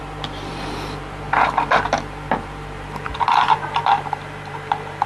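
Small parts being handled: sharp clicks, taps and rattles of a 9 V battery and its wire leads on a corrugated plastic board and of small metal bulb holders in a clear plastic container, in two short clusters, the second the louder.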